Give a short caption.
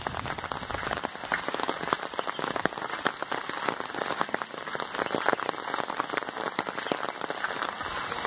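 Steady heavy rain falling, a dense patter of drops.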